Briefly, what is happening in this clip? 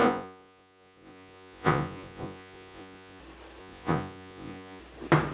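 Handling of a vinyl seat cover being worked over a seat pan on a steel workbench.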